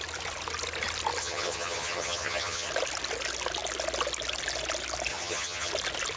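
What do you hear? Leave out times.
Shallow flood runoff trickling and babbling steadily over rocks and gravel in a washed-out gully, heard up close.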